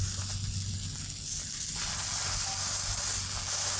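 Pork chops sizzling on a hot Blackstone flat-top griddle as they are turned over with tongs, a steady high hiss that grows louder about one and a half seconds in.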